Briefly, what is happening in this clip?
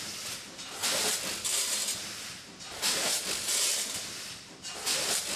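Steel screws running through an automatic multihead weighing machine.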